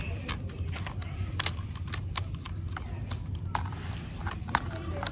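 Light scattered clicks and taps of hard plastic parts as a toy bicycle's front wheel is fitted onto its axle and the toy is handled, over a faint steady low hum.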